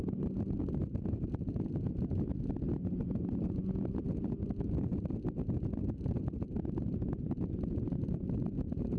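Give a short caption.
Motorcycle engines idling.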